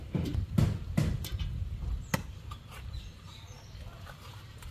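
A quick series of dull thuds and knocks as green coconuts are handled and chopped open with a machete, ending with a sharp click about two seconds in. After that, only faint scraping as a spoon scoops the soft meat from a young coconut.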